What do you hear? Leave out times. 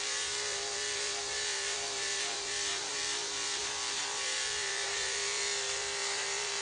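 Corded electric dog-grooming clippers running with a steady, unchanging hum as they shave a heavily matted coat down short.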